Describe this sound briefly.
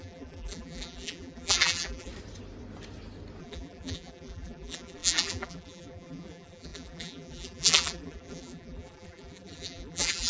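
Euro banknotes being slid one at a time off a stack and laid down on a wooden table.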